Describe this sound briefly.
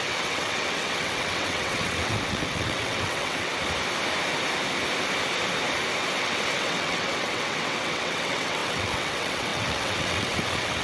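Heavy rain pouring steadily onto a paved courtyard and potted plants, an even hiss of falling water.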